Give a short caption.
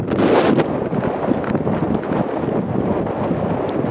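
Gusty wind buffeting the microphone in uneven surges, with scattered short knocks.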